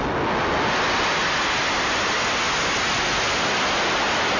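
Falcon 9 first-stage Merlin engine firing its landing burn during the final descent to the pad: a steady, even rushing noise that swells right at the start and holds.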